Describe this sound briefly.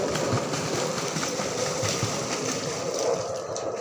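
Water splashing and sloshing steadily as people wade through a shallow muddy pond, dragging a fishing net on poles.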